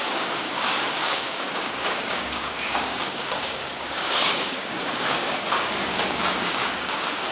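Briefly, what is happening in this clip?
Bare feet stepping and stamping on training mats during taekwondo forms, with uniform fabric rustling: a run of irregular short thumps and slaps.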